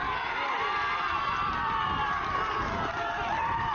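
A group of baseball players yelling and cheering together, many voices held at once without a break, celebrating a run scored at home plate.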